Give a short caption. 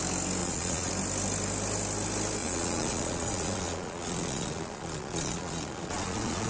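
Diesel tractor engine running steadily, heard from the driver's seat.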